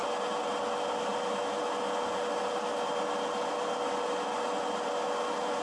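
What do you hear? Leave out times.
A machine running steadily: an even whirring hiss with a constant hum tone.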